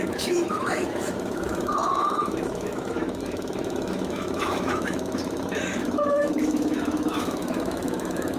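Hoverboard vibrating under a standing rider: a steady, rapid buzzing rattle from the self-balancing board's motors, with the board shaking the rider's legs.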